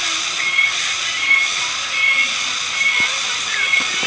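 Forest ambience: a steady high hiss with a short high chirp repeating about every three-quarters of a second.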